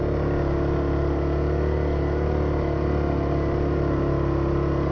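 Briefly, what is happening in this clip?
Yamaha Grizzly 700 ATV's single-cylinder four-stroke engine running loud and steady under way, its pitch holding even.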